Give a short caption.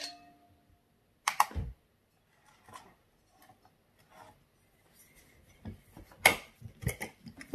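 Light clicks and knocks of a glass bowl being handled and set onto a kitchen scale on a wooden table: a few spaced clicks, one with a short ring.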